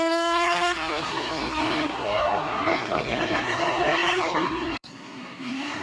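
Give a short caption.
Competition cars' engines running at high revs as they race past, one car after another, the pitch dipping at gear changes. Among them is a BMW E36 3 Series saloon.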